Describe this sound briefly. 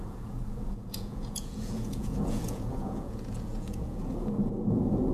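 Small metal clicks and clinks from a Victorinox Farmer X Alox Swiss Army knife's tools, its scissors among them, being opened and handled, over a steady low rumble.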